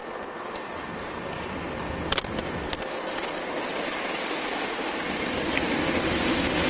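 British Rail Class 37 diesel locomotive, with its English Electric V12 engine, hauling a freight train of tank wagons as it approaches, the sound slowly growing louder. A couple of sharp clicks come about two seconds in.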